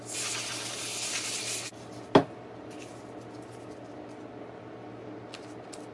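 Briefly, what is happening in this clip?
Bench work on a cordless impact driver being serviced.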